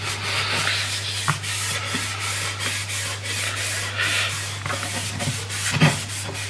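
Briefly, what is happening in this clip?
Cloth rubbing over a steel axe head in soft swishing strokes, with a few light knocks, over a steady low hum.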